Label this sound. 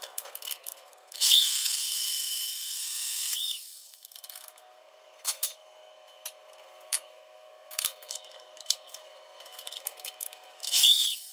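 power saw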